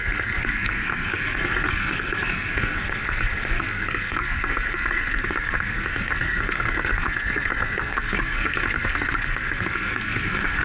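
Bicycle rolling fast over a dirt and gravel forest track while towed by a dog: a steady tyre whir with constant crackling and rattling from the wheels on the loose surface, over a low rumble.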